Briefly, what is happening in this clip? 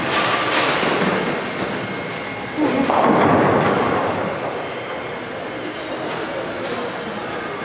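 Bowling alley sound: bowling balls rolling down the lanes and pins crashing on neighbouring lanes.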